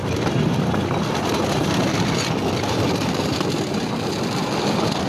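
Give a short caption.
Small 24-volt electric rail kart running along old 2 ft gauge track, its wheels rumbling and rattling on the rails in a steady noisy din.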